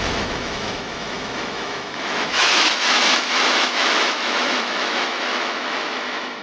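Rough rubbing, scraping noise that starts and stops abruptly, with a run of louder scrapes about three a second near the middle.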